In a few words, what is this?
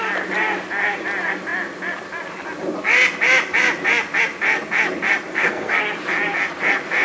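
waterfowl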